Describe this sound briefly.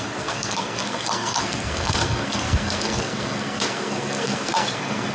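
Light plastic clicks and taps at irregular intervals, as toy cake slices are set against each other and fitted onto a plastic cake tray.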